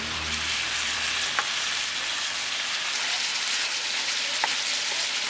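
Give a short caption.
Diced, paprika-seasoned chicken sizzling in oil in a hot skillet while being stirred with a wooden spoon, a steady frying hiss with two light clicks.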